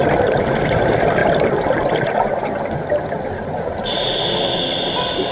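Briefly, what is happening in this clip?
Scuba diver breathing through a regulator underwater.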